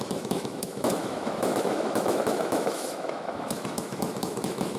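Heron Cake 35-10 fan firework battery firing: a rapid, irregular run of bangs as shots launch and shells break in the air, over a continuous crackle.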